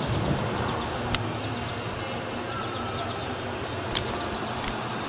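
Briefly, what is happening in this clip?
Small birds chirping again and again over a loud, steady outdoor background noise.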